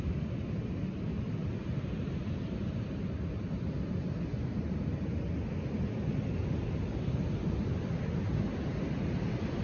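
Ocean surf breaking on a beach, a steady low rumble of waves with wind buffeting the microphone.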